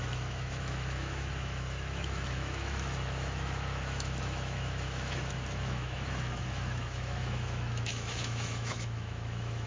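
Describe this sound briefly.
Yamaha Viking side-by-side's single-cylinder engine running as it drives through dry brush, with weeds and branches scraping and crackling against the body.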